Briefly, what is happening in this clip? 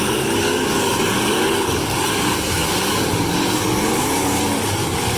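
Several demolition derby cars' engines revving hard at once, each pitch repeatedly rising and falling and overlapping the others as the cars ram and push against each other.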